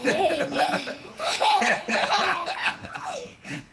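A young girl laughing hard, in repeated bursts of high-pitched giggling.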